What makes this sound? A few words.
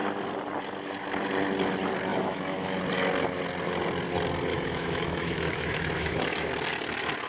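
propeller aircraft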